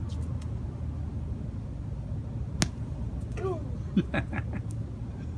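Rubber mallet striking crab apples on asphalt, with one sharp knock a little past halfway and a few fainter taps, over a steady low rumble of outdoor background noise.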